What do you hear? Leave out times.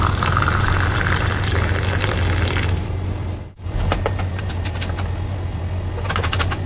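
Hot milk poured into a glass mug of whipped coffee, the pour's pitch rising as the mug fills. After a cut, a metal spoon stirs in the glass mugs, clinking against the glass in clusters of quick taps.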